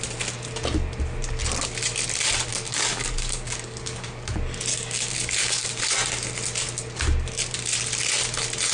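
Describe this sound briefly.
Trading cards and their packaging being handled at a table: irregular crinkling and rustling with light clicks, over a faint steady electrical hum.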